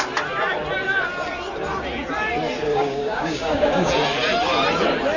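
Several people talking and calling out over one another: sideline chatter from spectators and players, with no single voice clear.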